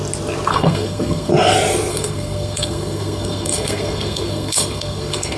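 Small mechanical clicks from the front controls of a Canon EF 35mm SLR worked by hand as its depth-of-field preview (stop-down) lever is pressed: about half a dozen scattered clicks, the loudest near the end.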